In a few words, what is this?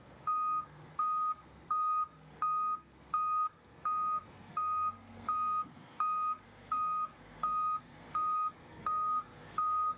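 dump truck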